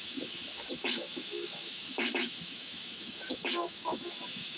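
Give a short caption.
Airbrush spraying acrylic paint as a steady high hiss.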